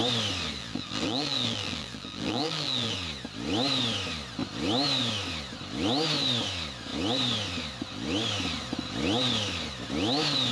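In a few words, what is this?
motorcycle exhaust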